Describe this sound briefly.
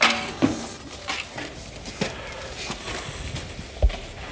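A plastic bucket of seed grain being handled and hung on a hanging scale: scattered knocks and clinks.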